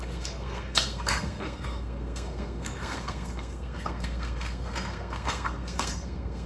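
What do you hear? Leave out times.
People eating takeout food: wet chewing and lip-smacking with scattered small clicks and taps.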